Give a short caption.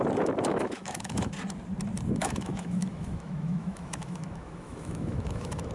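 Clicks and rattles from a hand working the black plastic door handle on an old Mercedes-Benz 1735 truck cab.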